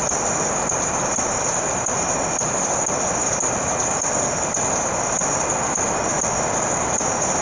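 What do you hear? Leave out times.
Evening chorus of insects and frogs: a steady, high-pitched insect trill over a softer, lower chorus.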